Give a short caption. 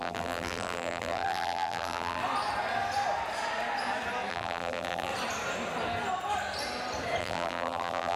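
Basketball game in a large sports hall: many overlapping voices of players and spectators shouting, over the thuds of a basketball bouncing on the wooden court and occasional short high squeaks.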